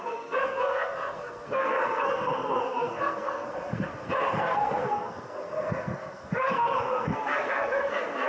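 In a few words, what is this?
dog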